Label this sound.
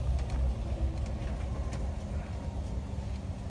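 airliner cabin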